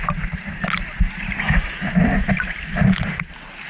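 Seawater sloshing and gurgling around a camera held at the surface, half in and half out of the water, with irregular splashes and sharp little clicks.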